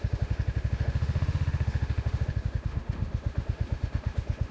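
Royal Enfield Hunter 350's single-cylinder engine running at low revs, its exhaust beats coming as a steady, evenly spaced thump. It grows louder and fuller for about a second and a half, starting about a second in, then settles back.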